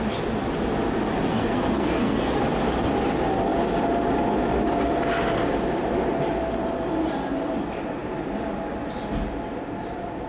Restaurant Fulir, disappeared in transition, Zagreb, Croatia - sounds from 10 years ago
sounds of Ilica street with trams passing by recorded from the inside of a restaurant in quiet hours ( the identity and design of the restaurant were dedicated to one of the best Croatian films); exists no more
City of Zagreb, Croatia